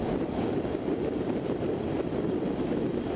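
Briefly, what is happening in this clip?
Steady driving noise of a car cruising along a highway: engine, tyre and wind noise blended into one even, unchanging rush, picked up by a camera mounted outside on the car's hood.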